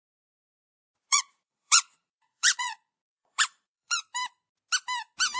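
Squeaky dog toy being squeezed: short high-pitched squeaks that start about a second in, then come faster and often in pairs toward the end.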